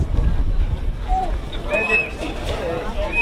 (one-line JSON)
{"title": "2. Peso da Regua, Lamego, Portugal. 23.06.2009 (the Porto wine way)", "latitude": "41.16", "longitude": "-7.79", "altitude": "58", "timezone": "Europe/Berlin"}